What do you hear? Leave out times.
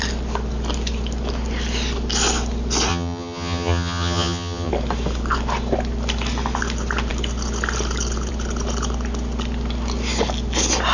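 Close-miked mukbang eating sounds: chewing and biting of chili cheese fries, with scattered small clicks of a plastic fork against the foil tray.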